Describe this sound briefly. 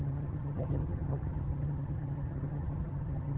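Car driving along a road, heard from inside the cabin: a steady low engine and road rumble.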